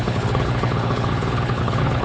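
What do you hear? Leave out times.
Small portable gasoline generator running steadily just after being pull-started.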